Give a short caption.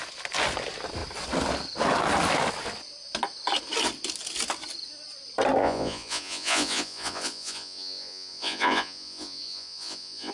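A steady, high-pitched insect chorus, broken by clusters of scraping and short knocks from hand work on the brick oven's bricks and mortar, with quieter stretches between the clusters.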